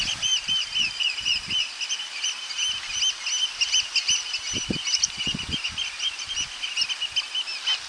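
A small songbird singing one long, unbroken run of rapid warbling, with a few faint low thumps underneath.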